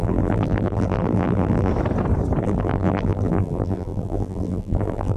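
Wind buffeting the camera's microphone: a loud, steady low rumble with irregular gusty crackles.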